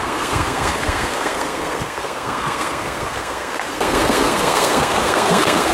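Sea water washing and surging at the shore, with wind buffeting the microphone in fitful low rumbles. The rush of water grows louder a little past halfway.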